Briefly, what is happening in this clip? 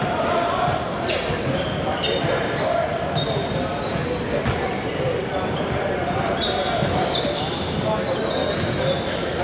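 Gym hubbub: many voices talking at once, echoing in a large hall, with basketballs bouncing on the hardwood court throughout.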